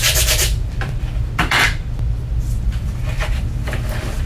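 Brisk, even scrubbing strokes on a sneaker's rubber sole, about seven a second, stopping just under a second in. A single sharp knock follows a little later and is the loudest sound, then faint softer rubbing as a cloth wipes the sole.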